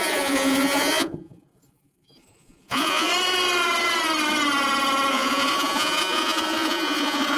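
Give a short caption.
Badland ZXR 2500 lb electric ATV winch motor whining as it pulls a nearly 3,000 lb car up trailer ramps, its pitch rising and sagging with the strain.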